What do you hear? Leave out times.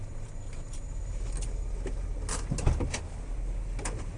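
Inside a parked 1960 Chrysler Saratoga, its engine running as a steady low hum, a string of sharp clicks and knocks from the controls and the door.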